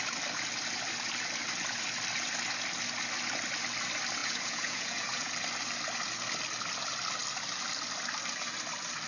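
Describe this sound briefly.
Small backyard pond waterfall, water trickling and splashing steadily over rocks into the pool.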